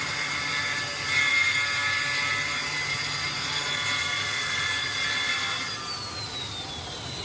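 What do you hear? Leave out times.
Bevel Mate EBA-12 handheld electric pipe beveler spinning up with a rising whine.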